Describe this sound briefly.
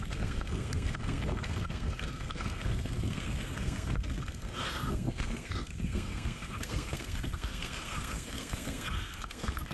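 Mountain bike descending a loose gravel and dirt trail: wind buffeting the microphone over the sound of tyres rolling and the bike rattling on the stones.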